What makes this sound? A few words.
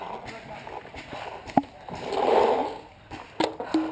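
paintball marker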